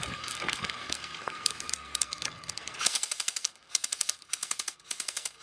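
Airsoft AK-style electric rifle firing full-auto: several short bursts of rapid clicking, starting about three seconds in. Before that, scuffs and knocks of movement.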